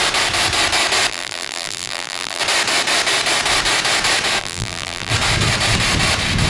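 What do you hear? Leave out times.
SB7 spirit box sweeping rapidly through radio stations: a steady hiss of static chopped into fast, even pulses.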